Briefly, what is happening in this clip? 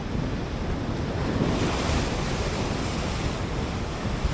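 Big ocean waves breaking and washing up the beach, with wind buffeting the microphone.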